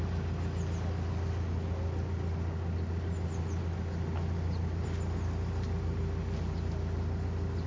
berlin wall route, plaueninsel ferry in the afternoon, 30/08/09